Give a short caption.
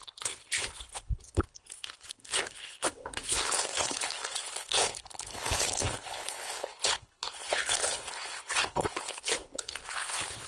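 Hands squeezing and kneading clear slime loaded with foam beads and glitter, giving a dense, irregular run of crunchy crackles and sharp little pops.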